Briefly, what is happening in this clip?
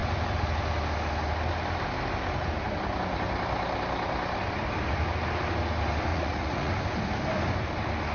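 Heavy diesel engine of a Coles truck-mounted crane running with a steady low drone.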